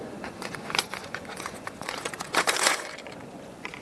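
Hard plastic wobbler lures clicking and rattling against each other and the plastic compartments of a tackle box as a hand rummages through them, with a denser, louder clatter of clicks near the three-second mark.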